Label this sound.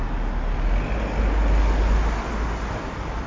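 road traffic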